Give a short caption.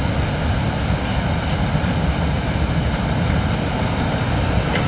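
A steady low rumble with no clear pitch.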